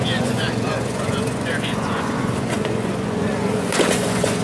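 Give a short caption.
A ride-on mower's engine drones steadily across the field.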